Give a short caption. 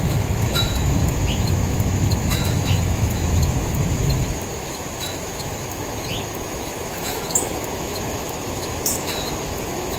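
Insects trilling steadily on one high tone.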